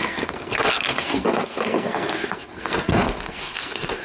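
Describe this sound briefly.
Cardboard advent calendar boxes being handled and shifted: scattered crinkles, rustles and taps.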